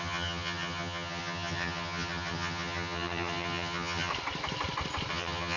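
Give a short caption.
Kubota single-cylinder diesel engine on a two-wheel walking tractor, chugging steadily as it pulls a plough through soil.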